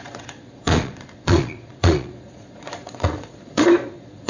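ELC plastic toy drum knocking hollowly as it is handled by hand and tipped over onto its side: about six sharp knocks at uneven intervals.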